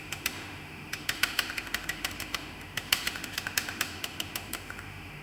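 Quick, irregular light clicks and ticks from pipetting a dilution into a glass petri dish, thickest in the middle, over a faint steady high whine.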